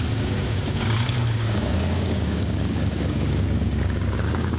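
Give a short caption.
Classic hot rods and custom cars rolling slowly past in a line, their engines running with a deep, low exhaust note.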